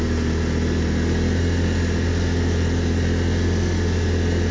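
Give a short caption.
Can-Am Outlander 570 ATV engine running under way on a dirt trail.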